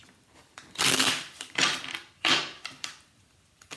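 A deck of reading cards being shuffled by hand: three quick rasping bursts of sliding cards starting about a second in, with a few light clicks of the deck near the start and end.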